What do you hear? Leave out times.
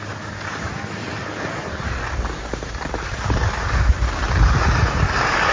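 Skis sliding and scraping over soft snow on a downhill run, a hissing scrape that swells and fades with each turn.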